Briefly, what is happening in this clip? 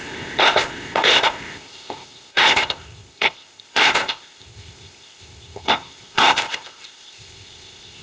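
Irregular metal-on-metal hammer blows, about a dozen with short ringing tails, on the bent steel handlebar of a Quick E85 hand tractor as it is beaten straight after the tractor rolled over.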